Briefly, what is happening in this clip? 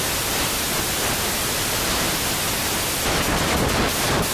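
Loud, steady static-like hiss.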